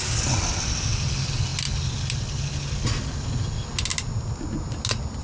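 Hand crimping pliers clicking as terminals are crimped onto wires for a wiring harness: a handful of sharp clicks, with a quick cluster about four seconds in, over a steady low hum.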